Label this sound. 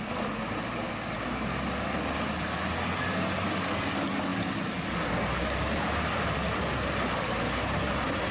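truck engine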